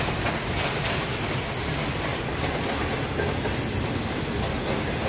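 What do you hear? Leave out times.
Freight cars rolling past close by: a steady, loud rumble of steel wheels on rail.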